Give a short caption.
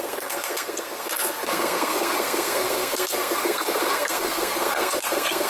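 Scattered sharp wooden knocks and clatters as hardwood door pieces are handled and set down on a concrete floor, some in quick runs of several clicks, over a steady background workshop noise.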